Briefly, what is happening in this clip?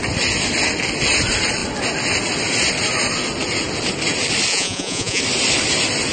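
Steady hissy outdoor noise with soft rustling, rising and falling a little; no meow or voice stands out.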